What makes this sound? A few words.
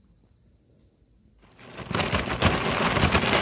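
plastic bag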